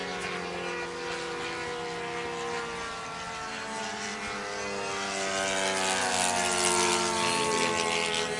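Several racing radio-control model airplanes flying the course, their engines and propellers buzzing over one another with pitch sliding up and down as they pass, growing a little louder in the second half.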